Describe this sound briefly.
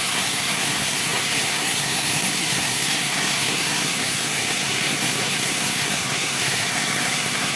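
Band sawmill running steadily, its blade cutting pine as boards and a log are pushed through, over a constant drone from the saw's drive.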